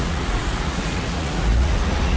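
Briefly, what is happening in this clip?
City street traffic.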